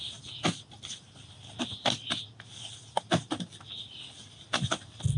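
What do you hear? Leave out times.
Hands slapping and pressing wet mud onto a hut wall.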